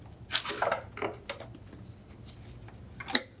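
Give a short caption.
Irregular clicks, knocks and scrapes of a refrigerator condenser fan motor assembly being worked into place in the machine compartment and set into its mounting tabs, over a steady low hum.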